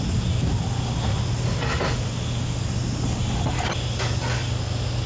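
A gloved hand pressing and squeezing salted oriental melon slices on a ceramic plate, with two brief soft handling noises about one and a half and three and a half seconds in, over a steady background of insects.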